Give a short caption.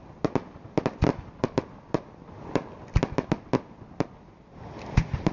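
Aerial fireworks display.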